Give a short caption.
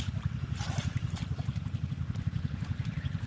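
Hands splashing and grabbing in shallow muddy water, with a few brief splashes, over a small engine running steadily and evenly underneath.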